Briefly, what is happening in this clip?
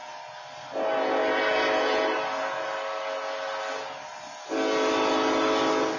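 Railroad horns sounding at a grade crossing.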